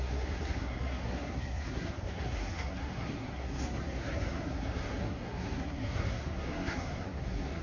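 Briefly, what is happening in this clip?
Freight train of autorack cars rolling past at close range: a steady rumble with irregular clacking of steel wheels over the rail joints.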